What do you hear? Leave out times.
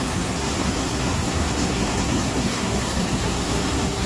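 Storm surf breaking over a rocky shore and a tetrapod breakwater, a steady rush of noise with a low rumble, heavy typhoon swell.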